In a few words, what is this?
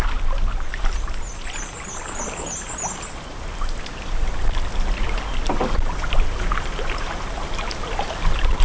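wind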